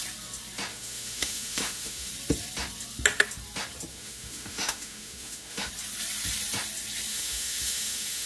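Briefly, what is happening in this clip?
Silicone spatula scraping and knocking irregularly against a stainless steel pan while stirring a thick butter, sugar and breadcrumb filling, which sizzles softly over the heat.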